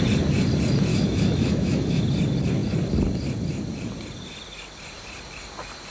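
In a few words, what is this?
cricket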